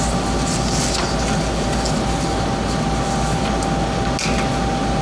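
Room tone in a meeting room: a steady low hum with a faint steady tone above it. There is one sharp click about four seconds in.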